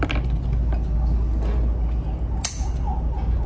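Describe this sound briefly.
Small tubers being snapped apart by hand.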